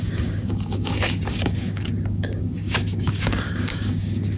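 Pokémon trading cards being flipped through one by one in the hand, the card stock sliding and flicking softly in scattered light clicks.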